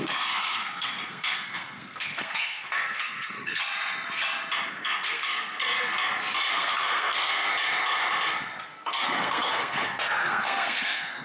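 Steel corral panels being struck metal on metal: rapid, almost continuous clanging strikes with a ringing tone, and a short break near the end.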